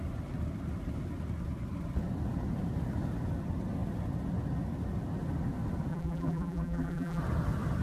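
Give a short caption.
Loud, steady rush of wind and road noise in a moving car.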